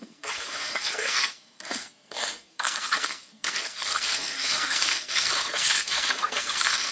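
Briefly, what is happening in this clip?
Wooden tamping stick knocking into damp sand-cement mix packed in a wooden block mould.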